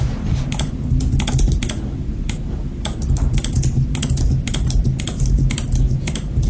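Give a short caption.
Typing and clicking on a computer keyboard.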